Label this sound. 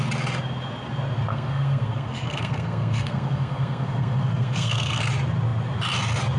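slate pencil scraping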